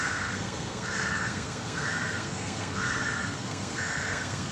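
A crow cawing six times in a row, one short caw about every second.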